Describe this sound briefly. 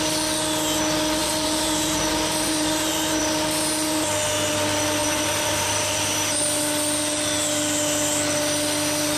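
Homemade axial exhaust fan with its electric motor running at full speed, a steady hum with a constant blade tone.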